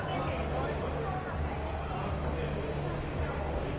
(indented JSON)
{
  "title": "neoscenes: tunnel under George Street",
  "date": "2009-11-27 05:35:00",
  "latitude": "-33.88",
  "longitude": "151.20",
  "altitude": "25",
  "timezone": "Australia/NSW"
}